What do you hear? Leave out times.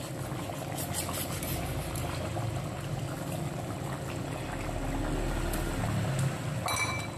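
Spiced tauco sauce simmering in a pot, a steady bubbling, as Kara coconut milk is squeezed into it from a sachet. A few sharp clicks sound over it.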